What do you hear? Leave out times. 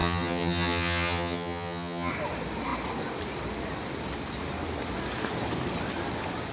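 Water rushing steadily off the water slides into a pool, with splashing and voices in the background.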